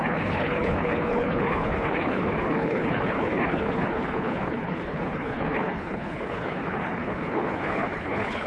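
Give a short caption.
Heavy jet airliner engines on landing approach: a steady rumble with a whine that slowly falls in pitch as the aircraft passes.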